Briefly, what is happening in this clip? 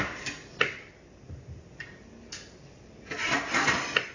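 Small kitchen knife cutting through a peeled raw potato and tapping on a plastic cutting board: a handful of sharp knocks.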